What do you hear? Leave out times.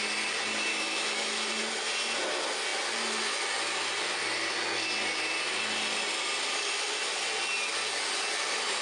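1999 Kirby G5 upright vacuum cleaner running steadily with a constant motor hum, its beater brush going over carpet as it is pushed back and forth.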